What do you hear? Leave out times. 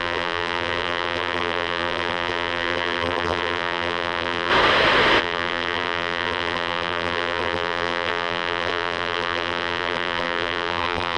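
A large burning gas leak: a jet of burning gas making a loud, steady rushing noise, like a jet engine.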